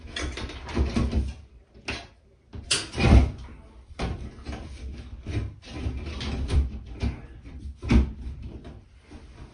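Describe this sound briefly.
Sheet-metal bathroom exhaust fan housing being pushed and shifted into a ceiling opening by hand: irregular knocks, bumps and rattles of metal against drywall.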